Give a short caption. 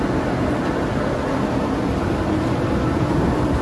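Chairlift terminal machinery running: a steady mechanical hum from the bullwheel and haul rope as a chair rides out of the terminal.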